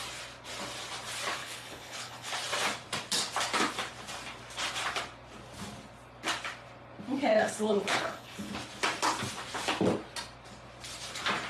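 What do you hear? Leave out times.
Brown craft paper rustling and crinkling as it is handled and pressed down flat on a table, with scattered light knocks and taps.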